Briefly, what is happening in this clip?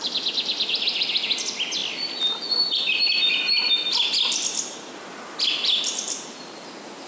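Birds chirping and calling in varied short, high notes over a faint steady hiss.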